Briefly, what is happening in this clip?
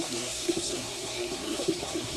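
Pool vacuum hose held under water as it fills, gurgling with many quick small bubbles as the air in it is purged, over a steady hum.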